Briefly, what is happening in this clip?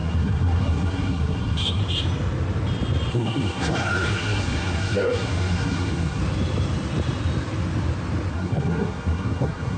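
Road traffic heard from inside a car's cabin: vehicle horns honking again and again in short toots, over the steady low rumble of the engine and road noise.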